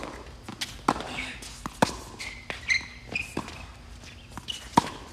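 Tennis ball struck by rackets and bouncing on a hard court during a doubles rally: a run of about ten sharp pops, starting with a serve about a third of half a second in.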